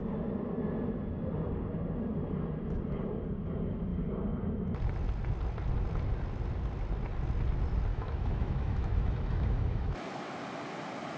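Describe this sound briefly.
Wind rumbling on the microphone of a camera riding along on a bicycle.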